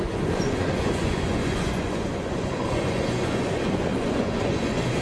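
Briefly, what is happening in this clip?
Freight train cars rolling past at close range: a loud, steady rumble of steel wheels on rail, with scattered clicks and clatter as the wheels cross rail joints.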